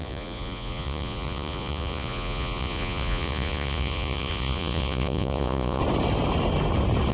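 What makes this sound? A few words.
zip line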